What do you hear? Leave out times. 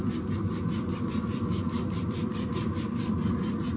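Steady low mechanical rumble and hum, like a running motor or fan.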